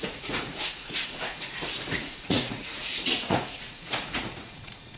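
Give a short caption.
Irregular knocks, clatters and rustles of someone handling things at a refrigerator.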